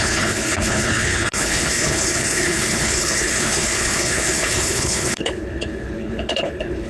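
Small electric coffee grinder running, grinding coffee beans with a steady hiss, then cutting off suddenly about five seconds in. A few short clicks and taps follow as its glass grounds cup is handled.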